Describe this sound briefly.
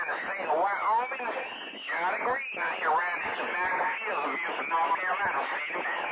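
A voice coming over a Magnum S-6 CB radio, thin and narrow in tone.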